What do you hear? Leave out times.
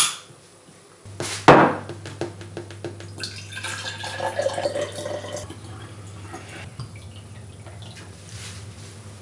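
Tableware handled on a wooden table: sharp knocks and clinks of glass and crockery.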